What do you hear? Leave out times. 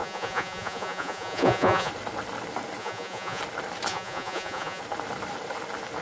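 Potato stew simmering in a little water in a small metal pot on a gas burner, bubbling with a steady fine crackle.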